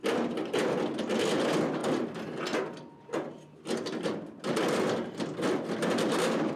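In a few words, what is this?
car pedal assembly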